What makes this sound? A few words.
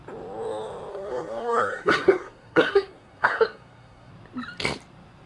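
cough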